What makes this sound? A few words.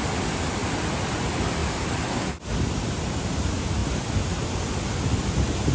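waterfall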